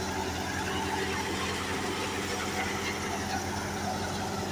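Tractor-powered wheat thresher running steadily while threshing: the tractor's diesel engine and the belt-driven drum and blower make one even, unchanging hum.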